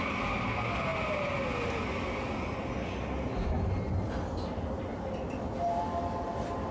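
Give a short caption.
Yamanote Line E235 series train with a Toshiba SiC-VVVF inverter slowing down, its inverter tones falling in pitch as it brakes.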